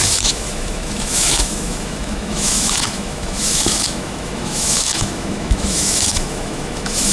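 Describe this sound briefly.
Styrofoam handled close to the microphone.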